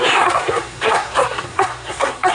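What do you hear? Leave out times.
Newborn Labrador puppies squeaking, grunting and whimpering as they nurse. Short, wavering little calls overlap one another, amid the clicks of their suckling.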